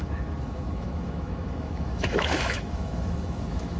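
Small fishing boat's engine running steadily at low revs, a constant low rumble, with a short burst of noise about two seconds in.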